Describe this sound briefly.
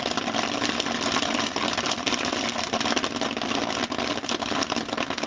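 Commercial popcorn machine running as its kettle tips out fresh popcorn: a steady, dense crackle and patter of popcorn over a constant machine hum.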